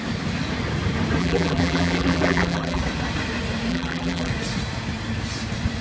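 Florida East Coast Railway intermodal freight cars, carrying double-stacked containers and trailers, rolling past: a steady rumble of steel wheels on the rails, loudest about one and a half seconds in.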